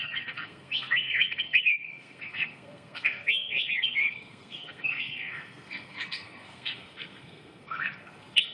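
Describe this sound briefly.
Caged red-whiskered bulbuls singing.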